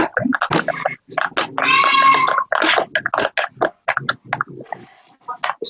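A person's voice imitating a cow's moo, one drawn-out call about two seconds in, among scattered short clicks and noises over the call line.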